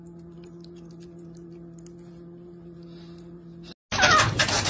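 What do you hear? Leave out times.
Pet water fountain's pump humming steadily and faintly, with a few small drips and laps. After a sudden cut comes louder rustling, and a single high-pitched mew from a kitten.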